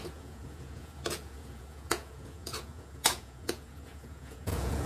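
A spatula stirring a wet ground-meat mixture in a metal wok, knocking against the pan in about six sharp, irregular clicks. Near the end a steady hiss with a low hum comes in.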